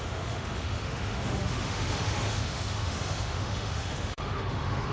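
Rain and street traffic on a wet road: a steady dense hiss of rain and tyres on wet tarmac with a low engine rumble underneath. The sound briefly drops out about four seconds in.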